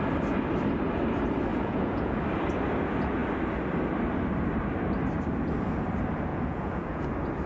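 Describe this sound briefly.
Boeing 737-800's CFM56-7B turbofan engines at takeoff power.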